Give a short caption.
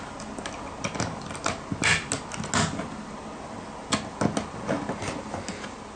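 K'nex plastic rods and connectors clicking as they are snapped together and handled on a wooden table: irregular sharp clicks, some much louder than others.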